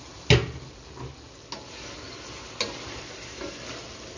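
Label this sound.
wok stirring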